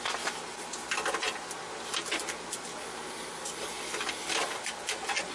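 Scattered light clicks and small scrapes of hands handling small test gear, in a few quick clusters, over a faint steady hum.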